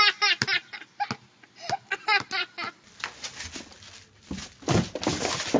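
A child laughing in quick high bursts, then a ferret scrabbling and rustling as it climbs into a plastic trash bin.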